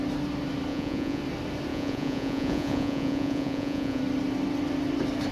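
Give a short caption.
Diesel-powered concrete truck mixer and concrete pump running together with a constant drone, pumping concrete from the mixer's chute through the line.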